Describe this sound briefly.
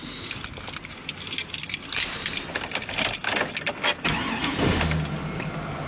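Keys jangling, with clicks and knocks, as someone settles into a truck's driver's seat.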